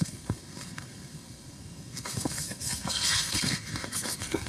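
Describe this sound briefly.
A CD's paper booklet and plastic jewel case being handled: bursts of paper rustling and scraping with a few light clicks.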